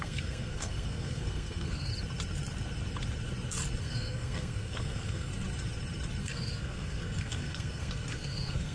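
Open-air background: a steady low rumble with a short, high chirp repeating about every two seconds, and a few faint clicks.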